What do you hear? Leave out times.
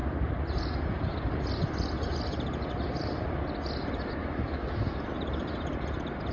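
Outdoor ambience by a river: a steady low rumble with short high chirps of small birds scattered throughout.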